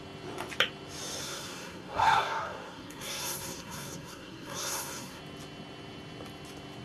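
Spicy instant noodles being slurped and chewed off forks, with a few breathy slurps, the loudest about two and a half seconds in, and a fork clicking against a plate about half a second in.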